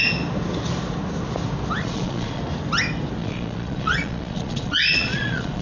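Young African grey parrot squawking while it is held down: five short calls that rise in pitch, the loudest right at the start and about five seconds in, with weaker ones in between.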